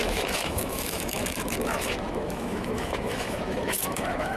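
Grapevine leaves and bunches rustling and crackling with irregular light clicks as grapes are picked by hand, with one sharper click about four seconds in.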